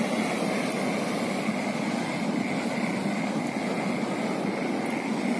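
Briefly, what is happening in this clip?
Muddy floodwater of a hill torrent rushing and swirling past concrete walls, a steady rushing noise.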